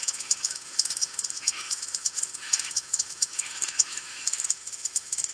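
Spinning drum weapon of a VEX Bite Force kit robot making a fast, steady high-pitched rattle from its plastic chain and gears. The drive motors whir in four short bursts as the robot is backed up and turned.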